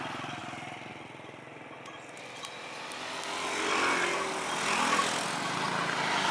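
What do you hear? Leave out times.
Small motorcycles running along a road and passing close.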